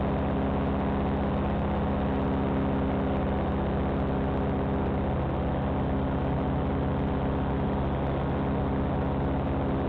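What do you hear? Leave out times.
FB 122 paramotor two-stroke engine and propeller running loud at a steady throttle in cruising flight, its pitch holding nearly constant throughout.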